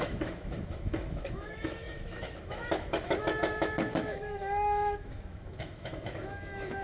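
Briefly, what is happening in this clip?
Paintball markers firing in strings of sharp pops.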